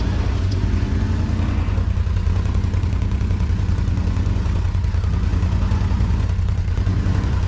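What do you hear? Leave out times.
ATV engine running hard, its revs rising and falling.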